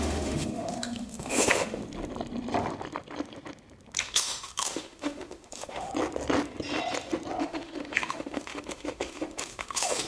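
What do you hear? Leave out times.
Close-up eating sounds: fingers mixing rice on a steel plate, with crisp fried papad being broken and chewed in many irregular sharp crunches.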